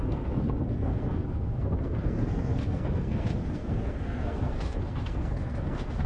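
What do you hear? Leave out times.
Wind buffeting a GoPro's microphone while a mountain bike rides fast along a dirt singletrack, with scattered sharp clicks and rattles from the bike bouncing over the trail.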